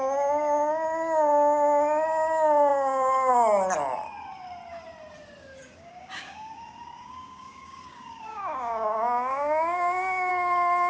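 A small poodle howling: two long, wavering howls of several seconds each, with a fainter rising-and-falling howl between them.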